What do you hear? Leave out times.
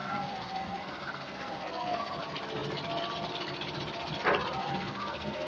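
Steady running noise of a sand recovery separator's dewatering screen, shaken by two vibration motors while sandy slurry pours through it, with voices talking in the background.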